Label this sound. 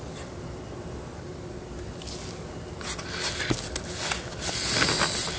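rustling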